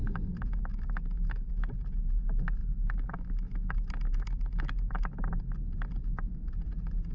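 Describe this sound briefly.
Jeep engine running at low speed with a steady low rumble, under a continual clatter of knocks and rattles as the vehicle drives over a rough, snowy dirt track.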